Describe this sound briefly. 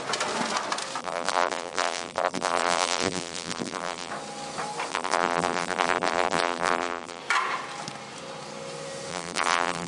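Hydraulic excavator's diesel engine running steadily under load while its steel bucket scrapes, grinds and crunches through broken reinforced concrete, in repeated bursts of cracking rubble.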